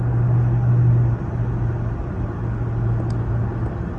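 Car engine running at low speed, heard from inside the cabin: a steady low hum over a rumble, which drops in level about a second in.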